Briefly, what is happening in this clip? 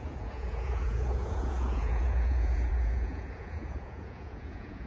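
Steady outdoor rumble of wind buffeting the microphone mixed with road traffic.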